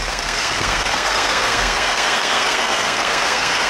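Large concert audience applauding, swelling in at the start and then holding steady.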